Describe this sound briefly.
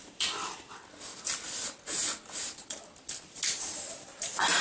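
Eating sounds of spicy instant ramen: irregular noodle slurps and wet chewing, with light clicks of forks on plates and short noisy breaths between mouthfuls.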